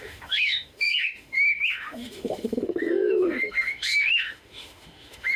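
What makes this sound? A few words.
pigeon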